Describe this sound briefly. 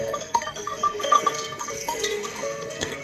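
Bells on grazing livestock clanking irregularly: short ringing strokes at a few fixed pitches, coming in uneven clusters.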